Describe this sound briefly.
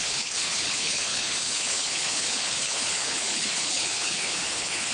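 MIG arc welding crackling and hissing steadily as a stitch weld joins a steel flange to the web of a semi-trailer main beam.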